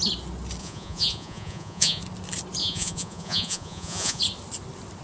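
Paper sticker packet being picked and peeled open by a child's fingers: faint, scattered crinkles and crackles, a few every second.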